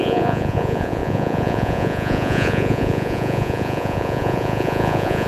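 Motorcycle engine running steadily while riding, with road and traffic noise around it.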